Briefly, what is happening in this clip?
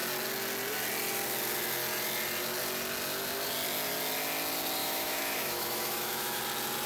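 Car engines at full throttle during a side-by-side run.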